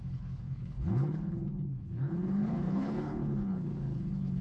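Chevrolet Camaro's engine revving hard under a launch on a wet road, heard from inside the cabin: after a steady note the pitch climbs sharply about a second in, dips briefly, then climbs again and eases back to a steady run.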